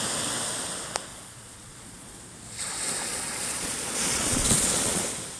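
Small waves breaking and washing up the sand, the surf hiss swelling and fading twice. A brief click about a second in.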